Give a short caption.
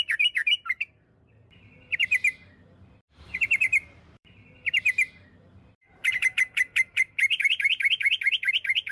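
Yellow-vented bulbul singing.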